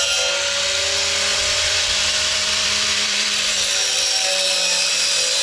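Corded angle grinder grinding a steel U-channel down to bare metal for welding: a steady loud hiss of the disc on steel over the motor's whine, which drops a little about half a second in as the disc bites.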